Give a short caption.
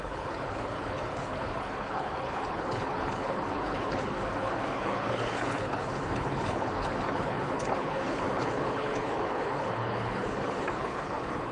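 A car driving on city streets: steady engine and tyre noise with a low rumble.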